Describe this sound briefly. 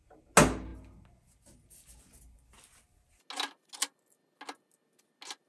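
Metal tools being set into a 3D-printed PLA tool rack on a lathe.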